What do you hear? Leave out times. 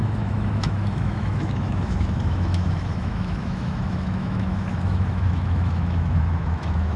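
Yamaha outboard motor running at idle in gear as a small skiff moves slowly off, a steady low hum.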